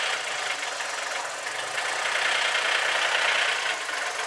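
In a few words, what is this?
tractor engine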